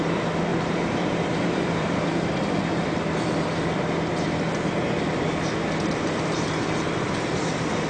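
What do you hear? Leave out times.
Engine and road noise of a vehicle driving at a steady speed, heard from inside the cab: a steady drone with an even engine hum under it and a few faint rattles.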